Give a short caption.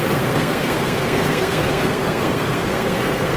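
Steady heavy rain: a dense, even hiss of falling water with no breaks or separate drops standing out.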